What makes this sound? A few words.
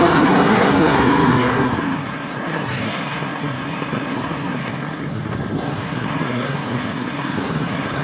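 ambient noise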